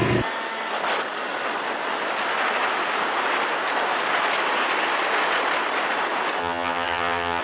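Steady rushing air and road noise from riding along a street, with no clear engine note. A low hum cuts off suddenly under half a second in.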